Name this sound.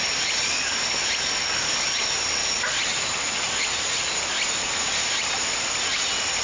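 insects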